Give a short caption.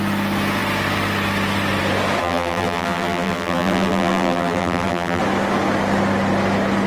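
Truck engine idling steadily, a constant low hum that holds one even pitch throughout.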